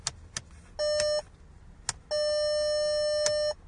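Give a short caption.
Audi A3 8V rotary headlight switch clicking sharply several times as it is turned through its positions.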